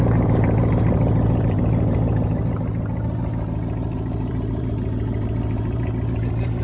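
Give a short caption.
Dodge Ram 1500's 5.7 L Hemi V8 idling through a newly made bedside exit exhaust, just after its first start.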